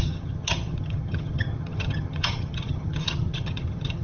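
Irregular sharp metal clicks of a wrench turning 10 mm nuts on a motorcycle, two of them louder, over a steady low hum.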